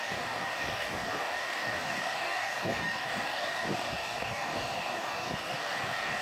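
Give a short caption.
Electric irrigation pump set running steadily: an even whirr with a faint high whine, and a few light knocks.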